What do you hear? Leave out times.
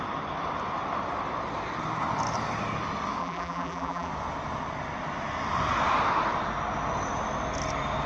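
Class 66 diesel freight locomotive approaching at low speed.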